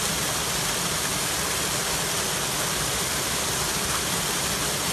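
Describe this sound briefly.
Small waterfalls pouring down a mossy rock face and splashing into shallow pools: a steady rush of falling water, bright and hissy, with no change in level.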